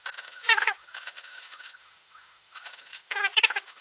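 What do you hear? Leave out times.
Kitchen knife slicing a raw onion into half-rings on a plastic cutting board, each cut a short squeaky crunch.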